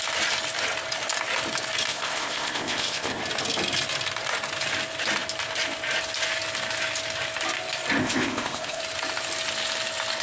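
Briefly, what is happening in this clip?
Roasting pork hock's skin and rendered fat sizzling and crackling with dense fine popping, as the hock is brushed with its own hot drippings. A faint steady hum runs underneath.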